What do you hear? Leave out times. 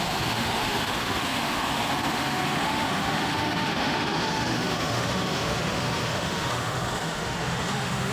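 Turbocharged diesel engine of a Powertrac Euro 60 tractor running steadily under load as it pulls a harrow through the soil.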